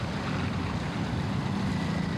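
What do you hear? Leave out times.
Road traffic wading through floodwater: motorcycle, scooter and auto-rickshaw engines running steadily at low speed, with the wash of water stirred up by the wheels.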